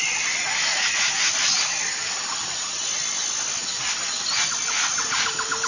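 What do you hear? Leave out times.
Outdoor nature ambience.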